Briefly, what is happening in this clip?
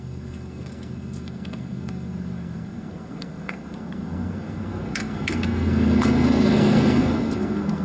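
Metal clinking and scraping as the stiff lid of a can of BG 44K fuel system cleaner is worked at by hand.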